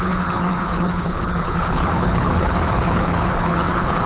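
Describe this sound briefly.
DJI F550 hexacopter's electric motors and propellers running steadily, loud and close through the onboard camera's microphone: a constant drone with a steady hum over a rushing noise.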